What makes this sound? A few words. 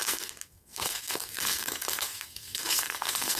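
plastic bag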